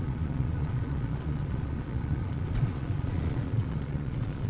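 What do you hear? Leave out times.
BMW straight-six engine idling, a steady low rumble heard from inside the cabin.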